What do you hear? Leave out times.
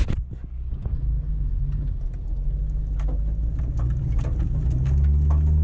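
A four-wheel drive's engine running as it drives over a rough dirt track, with frequent knocks and rattles from the body and suspension over bumps.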